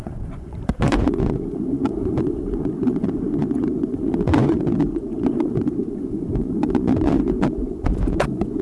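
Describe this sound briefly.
Muffled underwater noise from a camera held underwater: a low rushing and sloshing of water, broken by many sharp clicks and knocks.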